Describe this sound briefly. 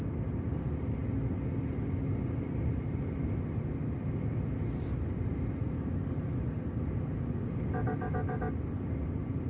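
Car driving at a steady speed: continuous engine and tyre noise with a steady drone.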